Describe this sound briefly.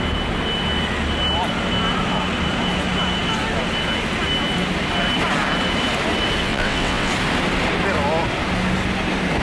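Outdoor ambience of a city square: a steady murmur of distant traffic and passers-by's voices.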